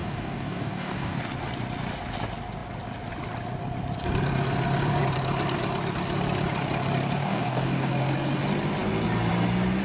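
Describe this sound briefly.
Mariner 9.9 hp two-cylinder two-stroke outboard motor running at speed on an inflatable dinghy, mixed with wind on the microphone and the rush of water.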